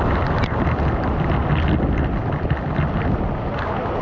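Waterfall crashing down right at the camera: a steady, heavy rush of falling water, with many small splashes of drops striking the microphone.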